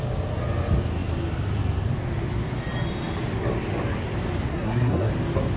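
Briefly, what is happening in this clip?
Busy city street ambience: a steady low rumble of traffic with indistinct voices of people around.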